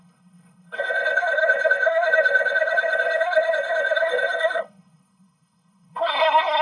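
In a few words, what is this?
bell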